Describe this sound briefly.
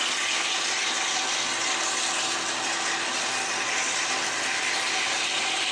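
DoALL DC-800NC horizontal band saw running its blade through solid steel.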